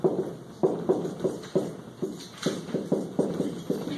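Dry-erase marker on a whiteboard while writing: a quick run of short taps and scrapes, several a second, as each stroke and digit goes down.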